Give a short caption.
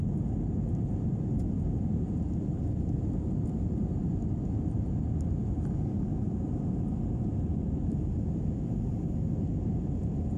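Steady low rumble of a jet airliner's engines and rushing airflow heard inside the passenger cabin at a window seat, as the plane climbs after takeoff.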